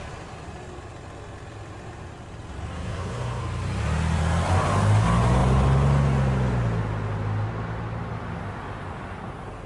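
Car engine running as a car drives, growing louder to a peak about halfway through and then fading away.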